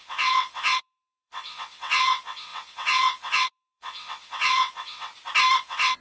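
Chicken clucking: three bouts of short, sharp clucks, each lasting about two seconds, with brief silent gaps between them.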